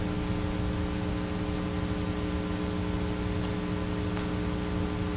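Steady electrical mains hum of several even tones over a faint hiss, with no speech.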